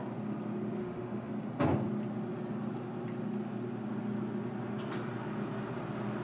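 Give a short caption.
Steady kitchen background hum.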